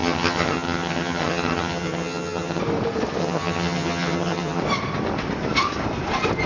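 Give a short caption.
Heavy tractor-trailer traffic passing close by: diesel engine rumble and tyre noise, with clattering from the trailers and a few brief high squeals.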